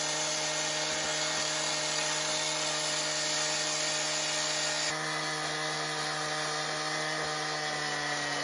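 Gas-powered two-stroke cut-off saw running at full speed, its abrasive disc grinding through a steel truck frame rail. The engine's note stays steady, and the cutting hiss changes a little about halfway through.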